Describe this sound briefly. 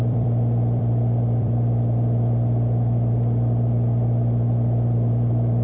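Beechcraft Bonanza's six-cylinder piston engine and propeller droning steadily in flight, heard inside the cabin as a constant low hum with wind noise.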